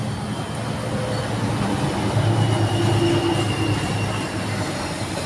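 A motor vehicle passing on the road: its low engine rumble swells to a peak about two and a half seconds in and then fades, with a faint high whine over it.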